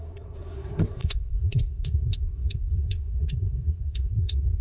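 A heavy thump about a second in, then a run of about ten sharp metallic clicks at uneven spacing. The clicks come from the cylinder of a Ruger Bearcat .22 LR single-action revolver being turned by hand with the loading gate open, clicking as each chamber indexes while the gun is checked to be unloaded. A low wind rumble on the microphone runs underneath.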